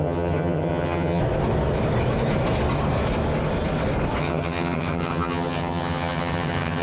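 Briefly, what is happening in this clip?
A mill-chute ride boat rattles over the top of the drop and splashes down into the lake.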